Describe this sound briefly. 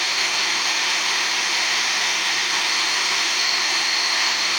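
Work Sharp Ken Onion Edition belt sharpener running with a steel chisel held against its abrasive belt: a steady grinding of belt on steel over the hum of the motor, the motor's tone shifting slightly now and then.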